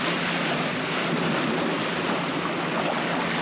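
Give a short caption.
Small waves washing onto a sandy beach.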